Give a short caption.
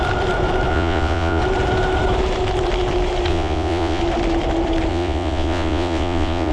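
Electric e-bike hub motor whining under heavy wind noise at speed.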